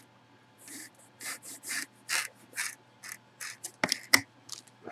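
Cardboard box lid being worked off its box, a run of short rubbing and scraping strokes of cardboard on cardboard, then two sharp knocks about four seconds in.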